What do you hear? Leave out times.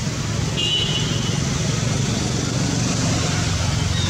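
Steady low outdoor background rumble.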